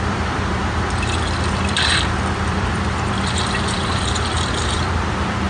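Deionized water running from a lab sink tap into a glass pycnometer flask of sand, filling it toward the top. The water comes in two spells, about one and three seconds in, over a steady low hum.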